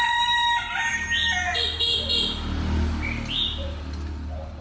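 Oriental magpie-robin singing: a quick run of clear whistled notes and short rising sweeps in the first two seconds, then a few scattered shorter notes. A low rumble sits underneath around the middle.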